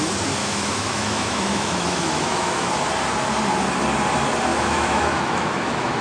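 Steady road traffic noise: a continuous rush of passing vehicles with a faint engine drone underneath.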